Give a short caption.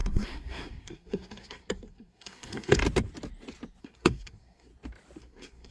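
Plastic centre-console trim being pried loose with a thin plastic card: scraping as the card slides under the gear-selector surround, with irregular sharp clicks and knocks as the trim's retaining clips give.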